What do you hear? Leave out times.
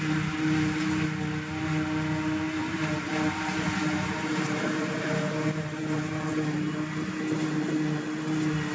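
New Holland self-propelled forage harvester running at work, chopping grass and blowing it into a silage wagon towed by a tractor alongside. It makes a steady, loud engine and chopper drone with a constant hum.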